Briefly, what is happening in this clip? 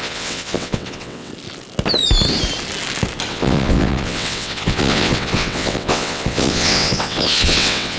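Aerial fireworks display.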